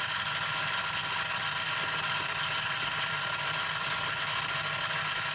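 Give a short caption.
Benchtop milling machine running steadily.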